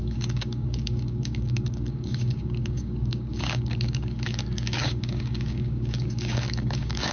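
Plastic-foil wrapper of a Panini Prizm Draft Picks trading-card pack being torn open by hand, crinkling and crackling, with louder tears about three and a half, four and a half and six and a half seconds in. A steady low hum runs underneath.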